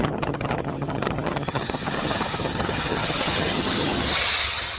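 Model jet's 105 mm electric ducted fan at full power on the takeoff roll: a loud rushing roar with a high fan whine that rises as the jet approaches and drops slightly as it passes, about four seconds in.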